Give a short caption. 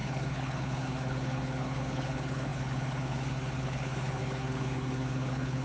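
Toro Grandstand 48-inch stand-on mower's engine running steadily at mowing speed while it cuts grass.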